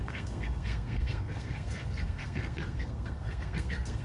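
Miniature Schnauzer puppy whimpering in short, high squeaks, several a second, over a low rumble.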